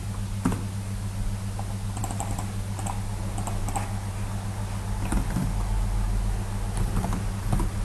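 Computer keyboard typing: scattered, irregular keystrokes over a steady low hum.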